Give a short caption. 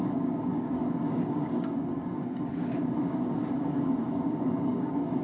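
Steady mechanical drone of a blacksmith's forge running.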